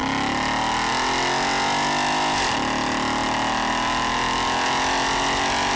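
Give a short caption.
Ford Mustang GT's 5.0-litre V8 through a Roush axle-back exhaust with hollow-chambered mufflers, heard at the tailpipe while driving.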